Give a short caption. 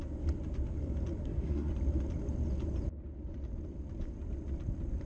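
Riding noise from a bicycle on a paved path: a steady low rumble of tyres on pavement and wind on the handlebar-mounted camera's microphone, with faint ticking.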